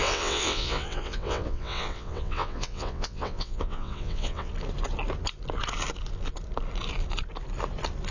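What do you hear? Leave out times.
Close-miked chewing and biting of braised beef bone marrow and chewy tendon. It is a dense, continuous stream of mouth clicks and smacks, with sucking from the bone.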